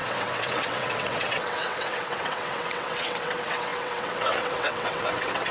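Cab noise of a log truck on the move: the engine running under a steady rush of road and rattle noise, with a low hum that drops away about a second in.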